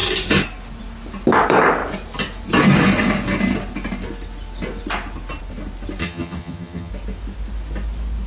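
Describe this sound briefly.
Hand tools working on a moped's handlebar mount.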